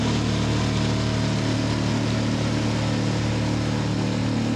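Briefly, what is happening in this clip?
Outboard motor on a small open boat running steadily at speed as the boat passes and draws away, its drone fading gradually throughout.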